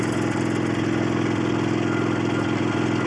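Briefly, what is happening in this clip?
The 883 cc Ironhead V-twin of a 1965 Harley-Davidson XLCH Sportster, running at a steady speed.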